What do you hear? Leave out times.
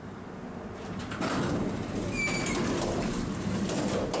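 A National hydraulic elevator arriving.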